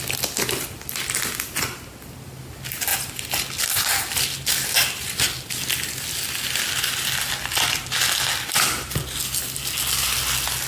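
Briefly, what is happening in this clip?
Hands squeezing and kneading fluffy slime packed with foam beads, giving irregular wet clicks and crackles in clusters as the slime is pressed and pulled.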